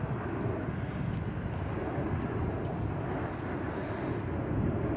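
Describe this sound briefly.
Airbus A321XLR jet airliner flying overhead, its two turbofan engines making a steady, even jet rumble as it banks through a display pass.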